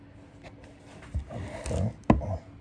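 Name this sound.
handling noise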